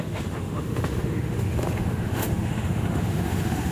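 An engine running steadily in the background, a low rough hum, with a few light knocks.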